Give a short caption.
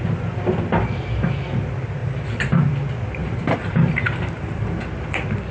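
Plastic spatula stirring and scraping a thick glue and food-colouring mixture in a plastic cup.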